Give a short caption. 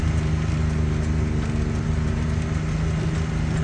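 Can-Am Maverick X3 side-by-side's engine running at a steady low cruise on a rough trail, its pitch sagging and picking up again.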